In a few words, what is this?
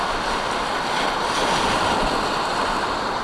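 river rapids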